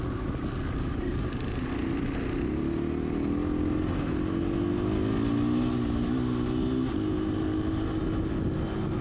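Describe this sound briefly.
A motor vehicle's engine running under way, its note rising and falling, over a continuous heavy rumble.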